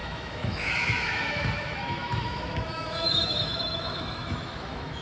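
A basketball bouncing on a gym floor in repeated thuds, with sneakers squeaking on the court. The longest squeak comes about two and a half seconds in.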